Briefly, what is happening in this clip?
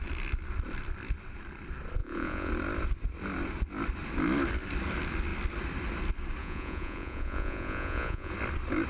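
2013 Honda CRF450R's single-cylinder four-stroke engine at racing speed, revving up and backing off over and over as the throttle opens and closes, heard from the bike's onboard camera with wind rush.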